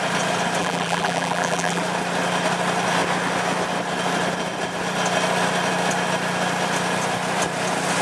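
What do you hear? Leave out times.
Small motorcycle engine pulling a tuk-tuk, running steadily at road speed as heard from the open passenger carriage, over the noise of surrounding street traffic.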